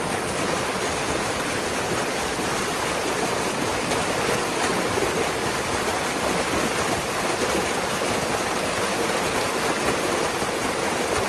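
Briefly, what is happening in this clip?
Water rushing steadily through a breach opened in a beaver dam and pouring down over the sticks and mud below as the flooded pond drains.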